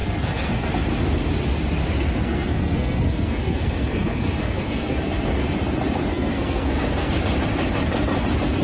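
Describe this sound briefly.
Autorack freight cars of a vehicle train rolling past close by: a steady loud rumble with steel wheels clattering over the rail joints.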